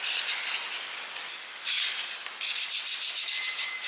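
Fingers rubbing painter's tape down onto a stuffed fabric candy corn: a faint swish about two seconds in, then a run of quick, light rubbing strokes near the end.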